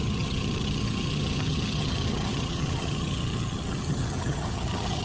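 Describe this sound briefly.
A motor vehicle engine running steadily with a low rumble.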